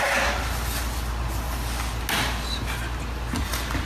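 Clock base sliding briefly across a stone countertop as it is turned around, then a single sharp knock a little over two seconds in and a couple of faint taps near the end.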